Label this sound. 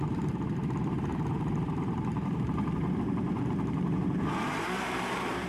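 ATV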